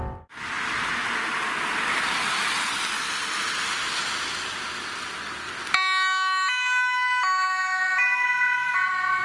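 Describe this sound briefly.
Rushing road and traffic noise.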